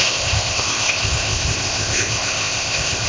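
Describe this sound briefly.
Prawns, chicken and vegetables sizzling steadily in a hot wok, as a steady hiss over a low, even hum.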